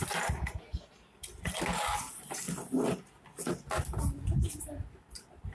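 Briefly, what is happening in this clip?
Irregular scrapes, clicks and light knocks of a printed circuit board being handled and turned over as a new electrolytic capacitor is fitted into it.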